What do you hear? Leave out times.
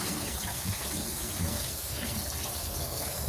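A garden hose spraying water onto the concrete floor and walls of a pigsty, a steady hiss and splash of spray as the pen is washed out.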